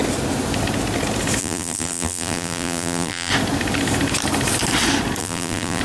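Kitchen scissors snipping through marshmallow, and hands handling the pieces on baking paper. There are small soft clicks, one sharp click about two seconds in, and a brief papery rustle midway.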